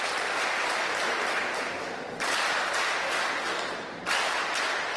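Applause from the deputies in a parliamentary chamber. It dies down, then swells again in two fresh bursts about two and a half and four and a half seconds in.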